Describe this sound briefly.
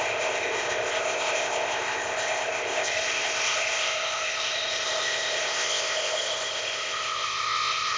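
Band saw resawing a thin veneer off the face of a wooden board, the blade cutting steadily through the wood at a slow feed.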